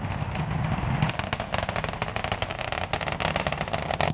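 Space Shuttle Columbia's launch recording played over loudspeakers: a steady rocket-exhaust rumble with dense crackling that starts about a second in and thins briefly near the end.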